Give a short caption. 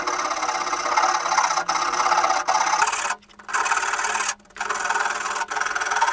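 A hand file rasping across a knife's black walnut handle clamped in a vise.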